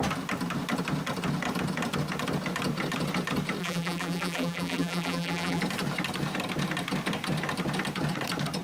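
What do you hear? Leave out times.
Antique Märklin toy hot air engines running.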